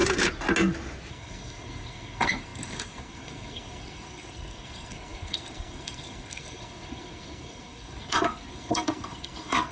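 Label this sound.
cooking pot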